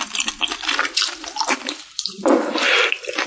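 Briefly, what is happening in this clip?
Close-miked eating sounds: steady chewing with wet mouth noises and many small clicks as sundae (Korean blood sausage) and pork are eaten.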